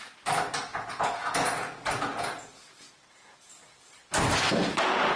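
Wooden interior door: a run of knocks and rattles, then a loud bang about four seconds in as the door is flung open.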